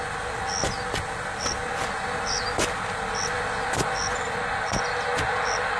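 Outdoor ambience with a short, high chirp repeating a little under once a second over a steady low hum, with scattered sharp clicks.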